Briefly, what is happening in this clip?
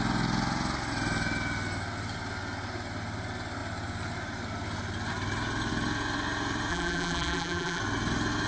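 A farm machine's engine running steadily.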